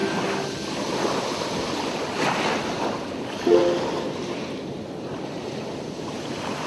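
A faint rushing noise that swells and eases like surf, with one short plucked note about four seconds in.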